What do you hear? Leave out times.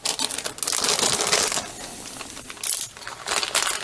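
A few light clicks of plastic parts being handled.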